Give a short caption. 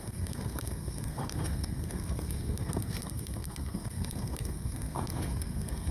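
Wood fire burning: many irregular, sharp crackles and pops over a steady low rush.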